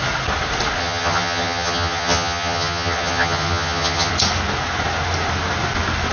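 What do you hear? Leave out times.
Battered banana fritters deep-frying in hot oil in a wok: a steady sizzle with many small crackling pops.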